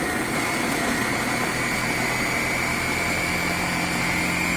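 Ninja blender running at medium speed, chopping cooked chicken breast pieces: a steady motor noise with a high whine. The whine climbs slightly in the first second, and the motor shuts off just before the end, its pitch falling as it spins down.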